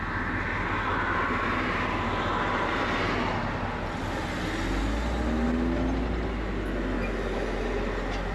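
Engine and road noise of a 1975 Chevrolet C20 pickup, heard inside its cab while driving. It is a steady rumble whose engine note rises a little about halfway through as the truck pulls away.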